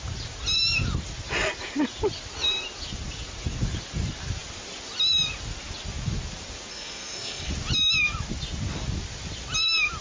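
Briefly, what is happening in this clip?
A kitten mewing over and over.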